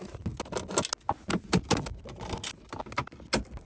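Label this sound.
screwdriver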